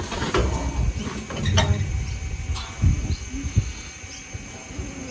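Flies buzzing faintly around a cow, over low rumbling handling noise with a couple of light knocks.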